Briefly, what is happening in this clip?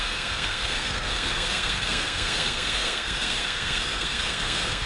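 Steady rush of wind and road noise from a vehicle driving at speed, heard through a camera mounted outside the vehicle, with wind buffeting the microphone.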